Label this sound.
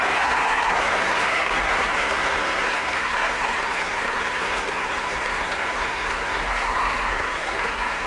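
applause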